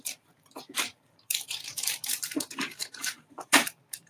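Clear plastic bags crinkling and rustling as trading cards in rigid top loaders are handled and pulled out, in short irregular crackles with a sharper one near the end.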